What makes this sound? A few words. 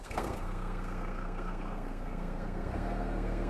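tractor engine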